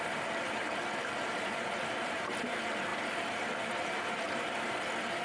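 Hotpoint Ultima WT960 washing machine running with its door open: a steady mechanical whir and hum, with two sharp clicks about two seconds in.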